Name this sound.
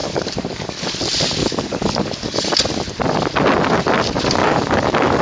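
wind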